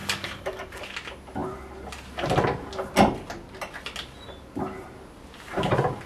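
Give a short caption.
Hand-lever riveting press setting rivets through a ski skin's tail fixing: a series of sharp metal clunks as the press comes down on each rivet, with handling of the tool and skin between strokes.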